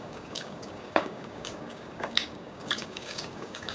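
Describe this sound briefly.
Close-miked chewing and biting of crispy pata (deep-fried pork knuckle) and fried chicken, with scattered sharp crunches and crackles of crisp skin.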